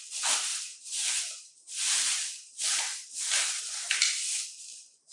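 Thin plastic bag crinkling and rustling as it is handled and pulled open, about seven crisp rustles in a row, one every half second to second.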